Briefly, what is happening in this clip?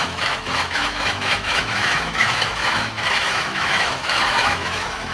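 Two battery-powered toy slot cars running laps on a plastic track: their small electric motors whirring and the cars rattling along the plastic slot, swelling and fading in quick, uneven pulses as they go round.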